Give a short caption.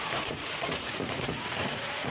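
Many hockey sticks tapped against the ice and boards in a fast, irregular clatter of sharp knocks: the players' salute for an injured player.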